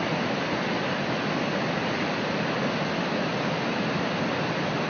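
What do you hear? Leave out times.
Steady rush of water pouring over a dam's spillway in heavy flow.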